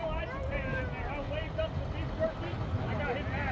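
Steady low rumble of monster-truck tour vehicles' engines and big tyres on the move, with passengers' voices chattering over it.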